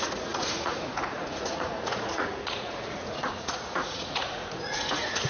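Table tennis rally: the celluloid ball clicking sharply off the rackets and the table in quick alternation, about three clicks a second.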